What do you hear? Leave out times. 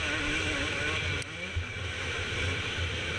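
2017 KTM 250 SX two-stroke motocross bike's engine running hard, its pitch rising and falling again and again as the throttle opens and closes through the gears, with wind noise on the microphone.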